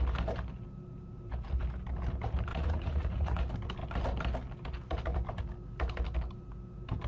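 Typing on a computer keyboard: quick runs of keystrokes, with a short pause about half a second in and another near the end.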